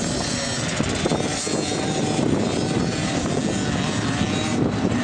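Small children's motocross bikes' engines buzzing and revving, rising and falling in pitch as the riders work the throttle over the track.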